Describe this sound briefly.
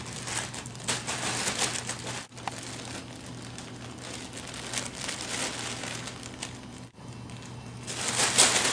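Kitten scrambling in a crinkly fabric pop-up cat tunnel.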